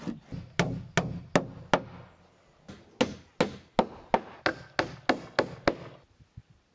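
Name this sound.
wood chopping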